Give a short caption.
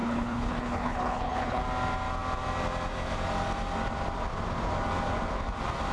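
BMW E30 Spec E30 race car's engine pulling hard at racing speed, heard from inside the cabin over road and wind noise.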